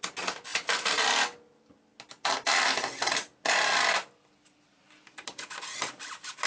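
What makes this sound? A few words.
cordless drill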